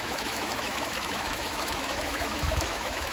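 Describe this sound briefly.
Creek water running steadily, an even rushing sound with no change in rhythm.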